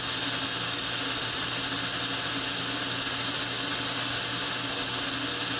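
Steady hiss with a faint low hum from running dental equipment, such as the high-speed suction, while a diode laser cuts soft tissue.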